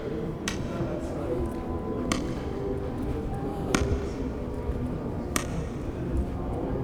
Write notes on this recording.
Site specific sound piece and installation for the exhibition Na houby, curated by Martin Klimeš a tribute to John Cage 100 years birthday. About 15 walking stick are left in the exhibition at Divadelni klub and Gottfrei. I recorded my walk with one of the walking sticks in front of the club and around the Cathedral. Finally i walked in the crowd of the vernissage and left the stick there.